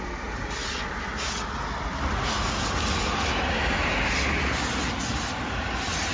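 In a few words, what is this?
traffic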